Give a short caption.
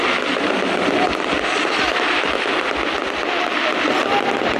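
Aerial fireworks display, many shells bursting and crackling at once in a dense, continuous barrage of pops and crackles.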